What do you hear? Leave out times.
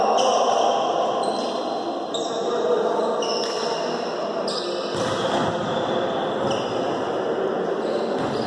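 Steady reverberant ambience of an indoor sports hall during a volleyball match, with faint high-pitched tones coming and going.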